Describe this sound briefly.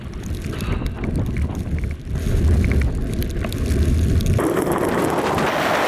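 Wind noise on a helmet-mounted action camera and skis scraping over hard-packed snow on a fast downhill run. The audio is fast-forwarded.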